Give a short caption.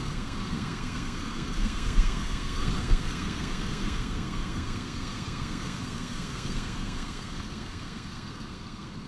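Whitewater rapids rushing around a canoe, heard close up from its bow.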